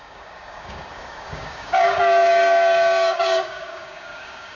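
Passing electric multiple-unit passenger train sounding its horn: one steady chord-like blast of about a second and a half, with a brief dip just before it stops. The train's rumble on the rails grows beneath it as it approaches.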